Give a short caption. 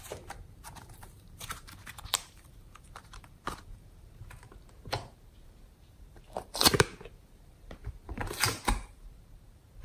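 Thin plastic clay containers being handled and opened, giving irregular clicks, crinkles and tearing-like scrapes, with soft squishes as fingers press into and pry out the play clay.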